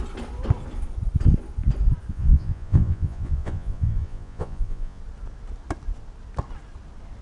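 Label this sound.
ball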